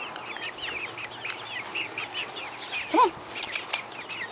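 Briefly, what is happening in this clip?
A small flock of young chickens peeping and clucking in quick, overlapping high chirps.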